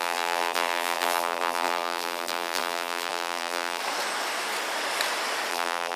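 Steady city road traffic: the mixed engine and tyre noise of passing cars, buses and trucks, with a few faint ticks.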